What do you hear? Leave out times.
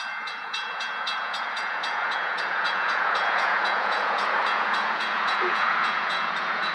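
Grade-crossing warning bell ringing in rapid, even strokes.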